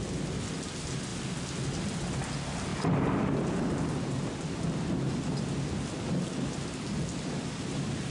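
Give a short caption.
Heavy rain falling steadily, with thunder.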